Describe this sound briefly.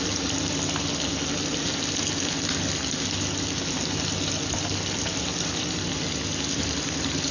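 Spiced potato masala sizzling in a kadhai while a metal spatula stirs and mashes boiled potatoes into it.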